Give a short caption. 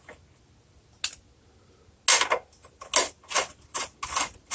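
Scattered small clicks and taps of a plastic recoil starter housing being worked into place and fastened onto a small engine's shroud by hand.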